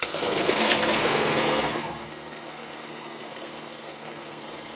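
The 1999 Yard-Man lawn mower's small single-cylinder engine fires on the pull and runs loud for about two seconds, then settles into steady running. It runs now that its magneto kill wire is no longer grounded.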